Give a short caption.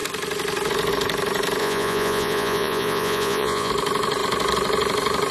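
Model horizontal mill steam engine running steadily under steam.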